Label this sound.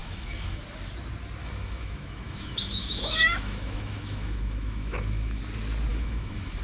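cat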